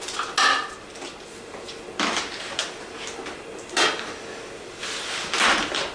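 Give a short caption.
Hands working at a spot welder's sheet-metal case and its top knob: a series of sharp clicks and knocks.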